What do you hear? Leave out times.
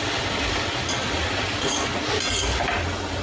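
Okra (bhindi) frying in an open pan with a steady sizzle, while a spatula stirs it and clinks and scrapes against the pan at irregular moments.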